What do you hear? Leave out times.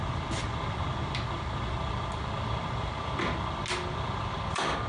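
Solberga SE-1235 single-spindle drill press with its 3 HP three-phase motor running steadily: a hum with a high tone over it. Sharp knocks and clicks break in.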